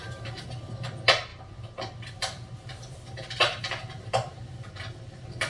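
Wood fire crackling in a fireplace: split logs burning with scattered sharp pops, about five louder ones spaced a second or so apart, over a low steady rumble.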